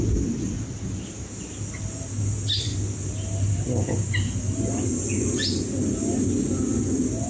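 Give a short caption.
Birds chirping now and then, short high calls scattered through, over a low rumble and a steady high hiss.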